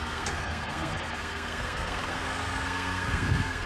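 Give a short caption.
A 2014 Honda four-cylinder car engine idles.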